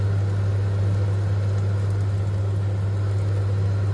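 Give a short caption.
Cauliflower zeppole, yeast-dough fritters, frying in a pan of hot seed oil: a steady sizzle and bubbling of the oil around the dough. Under it runs a steady low hum, louder than the sizzle.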